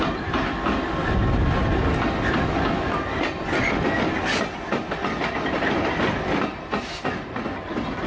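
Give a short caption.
GB Railfreight Class 66 diesel locomotive running light engine at speed, its two-stroke V12 diesel engine running and its wheels clattering over rail joints and pointwork.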